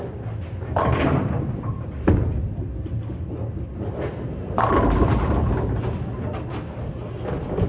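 Bowling alley sound: a low rumble of balls rolling, with pins crashing twice, about half a second in and again about four and a half seconds in, each fading over a second or so. A single sharp knock falls between the two crashes.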